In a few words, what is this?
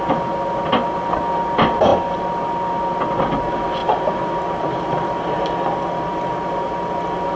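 ribbon handling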